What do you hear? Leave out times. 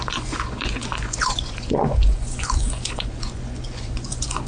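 Close-miked mouth sounds of eating soft chocolate mousse cake and ice cream: wet chewing and lip smacks with frequent sharp clicks, over a steady low hum.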